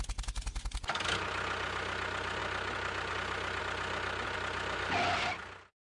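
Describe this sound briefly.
A small trowel blade scraping lines into sand.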